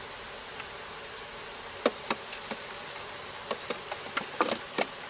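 Honey bees buzzing steadily around an open hive. Several light wooden knocks come between about one and a half and four and a half seconds in as the frames are set back into the hive body.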